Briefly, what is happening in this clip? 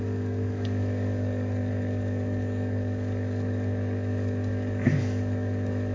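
Breville Barista Express (870XL) espresso machine running its cleaning cycle: its pump hums steadily and evenly.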